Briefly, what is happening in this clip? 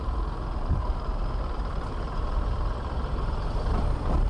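Fishing boat's engine running steadily, a loud low rumble.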